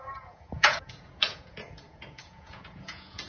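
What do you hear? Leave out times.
Scattered sharp clicks and knocks of hard objects being handled.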